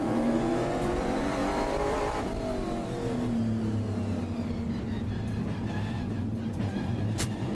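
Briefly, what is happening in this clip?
Race car's V8 engine heard from inside the cockpit.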